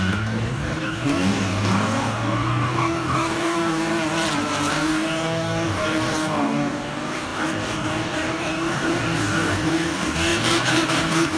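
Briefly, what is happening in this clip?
Race car engines revving hard on a street circuit, the pitch rising and falling as they work through the gears.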